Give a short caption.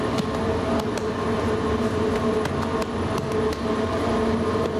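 Loud, steady drone of bakery machinery with several steady humming tones running under it. Scattered light pats of hands shaping barbari dough are heard over it.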